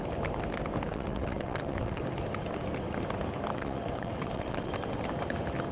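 Airbus A380 airliner on final approach, its engines a steady distant rumble with a faint held tone. Raindrops strike the microphone throughout as scattered sharp clicks, one louder about five and a half seconds in.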